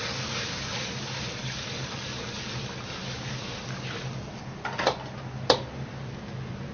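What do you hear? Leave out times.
Steady low hum of a commercial wok range.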